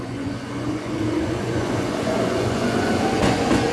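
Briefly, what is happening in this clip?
Hankyu electric commuter train accelerating away from the platform.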